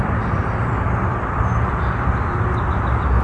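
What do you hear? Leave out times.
Steady low outdoor background rumble across open farmland.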